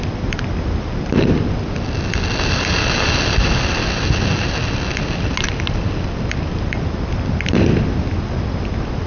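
Distant aerial fireworks: two sharp bangs about six seconds apart, the first about half a second in and the second near the end. Fainter pops and crackles fall between them, over a faint high-pitched hiss that swells in the middle.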